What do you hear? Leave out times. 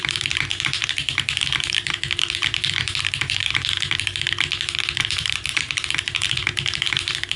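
Fast, continuous typing on a TGR 910 ME custom mechanical keyboard fitted with Gateron Box Ink Black V2 linear switches on a top-mounted polypropylene plate with no dampening, under GMK Pacific keycaps.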